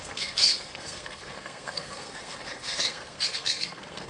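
A bird squawking a few times in short, high-pitched calls, once about a second in and twice more around three seconds in.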